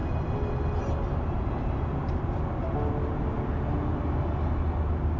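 Airliner cabin noise in flight: a steady, loud low rumble of the engines and rushing air.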